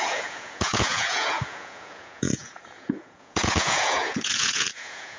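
200-gram consumer firework cakes firing: sharp reports in quick clusters, the heaviest volley about three seconds in followed by a second or so of crackling from the falling stars, then a few smaller pops near the end.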